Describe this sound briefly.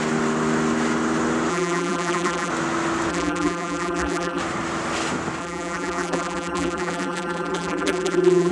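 Opel Kadett GSI's 2.0-litre eight-valve engine and tuned exhaust heard from inside the cabin while driving, over road noise.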